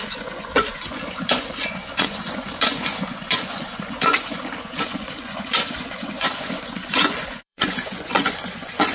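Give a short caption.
Metal hoe blade chopping into grassy soil.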